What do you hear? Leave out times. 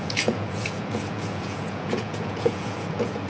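Spatula scraping and tapping against a stainless steel mixing bowl and a stand-mixer whisk: scattered light knocks and clicks.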